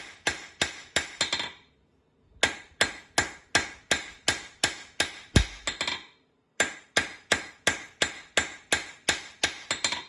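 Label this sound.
hammer on anvil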